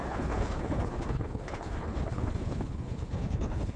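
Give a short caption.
Wind buffeting the microphone of a cruiser motorcycle at road speed, with the engine's low rumble underneath.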